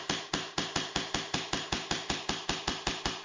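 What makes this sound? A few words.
airsoft pistol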